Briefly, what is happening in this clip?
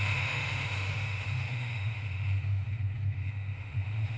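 Ford Fiesta ST's turbocharged 1.6-litre four-cylinder engine pulling the car hard through an autocross course, heard from a camera mounted on the hood.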